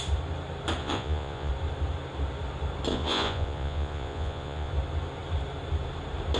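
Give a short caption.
Compressed-air blow gun blowing five short blasts through the oil passages of a 68RFE transmission clutch drum, clearing debris from its orifice.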